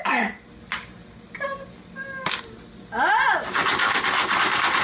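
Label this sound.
popcorn pan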